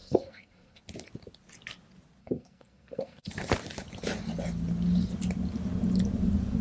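Scattered faint clicks and rustles of handling, then, from about three seconds in, a steady low hum under light paper-handling clicks as a picture book is held open.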